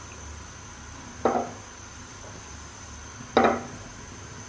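Whole cardamom pods frying in a karahi of hot oil, with two sharp pops about two seconds apart over a faint steady hum.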